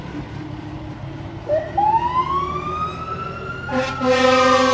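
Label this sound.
fire engine siren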